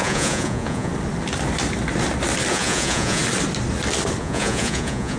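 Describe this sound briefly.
Intermittent rustling and crinkling of newspaper packing and cardboard as hands dig through a shipping box.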